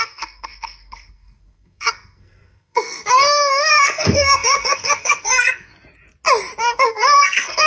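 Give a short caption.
Baby laughing: high-pitched giggles and belly laughs in bursts, with short pauses between them.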